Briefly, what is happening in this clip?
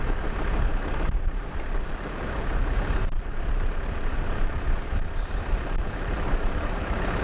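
Recovery truck's engine running steadily, a loud low rumble.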